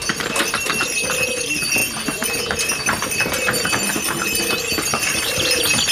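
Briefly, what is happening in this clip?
Hooves of laden pack animals clopping irregularly on stone steps.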